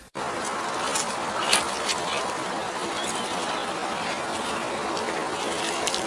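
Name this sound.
bear cub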